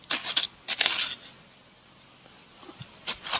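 Short crunching scrapes of a digging tool raking through dry creek-bed sand: three quick strokes, a pause, then a few fainter ones.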